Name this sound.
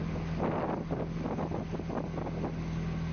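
boat engine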